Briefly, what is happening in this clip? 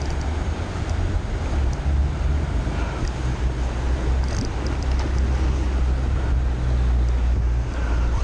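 Wind buffeting the action camera's microphone over the steady rush of a river running high.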